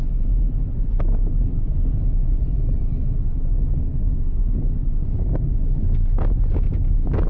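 Loud, steady low rumble of a moving car heard from inside the cabin: road and engine noise, with wind buffeting the phone's microphone. A few sharp clicks stand out near the start and in the last few seconds.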